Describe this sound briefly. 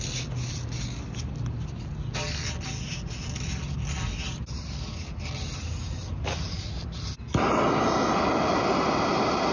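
Scraping and hissing from work on copper pipe, in short cut-together clips.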